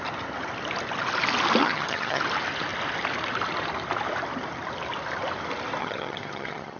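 Choppy sea water lapping and splashing: a steady wash with many small ticks, loudest about a second in and fading out near the end.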